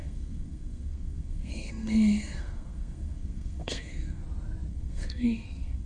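Soft whispered words over a steady low hum of simulated starship engine ambience, with one sharp click about three and a half seconds in.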